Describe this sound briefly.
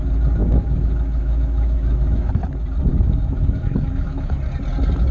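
A Jeep driving slowly over an off-road trail: engine running under a heavy low rumble of wind on the microphone, with scattered knocks and rattles.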